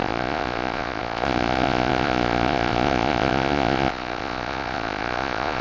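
BMW 520d F10 cabin blower fan running at its highest setting, a steady rush of air through the dash vents. A low, steady drone joins in about one and a half seconds in and cuts off abruptly at about four seconds.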